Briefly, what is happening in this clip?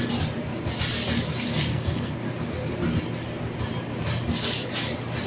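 Clear plastic packaging crinkling and rustling in irregular bursts as a wrapped bag is handled, over a steady low hum.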